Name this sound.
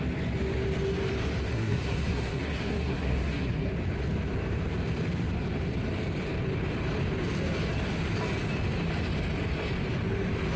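freight train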